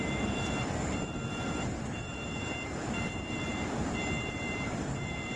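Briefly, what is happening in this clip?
Ferry's engines and the wind on deck making a steady rumble.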